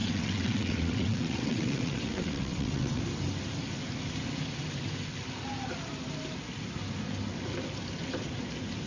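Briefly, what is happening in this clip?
Shrimp and tomatoes sizzling in a frying pan as they are stirred and scraped with a wooden spatula, over the steady low hum of an engine running.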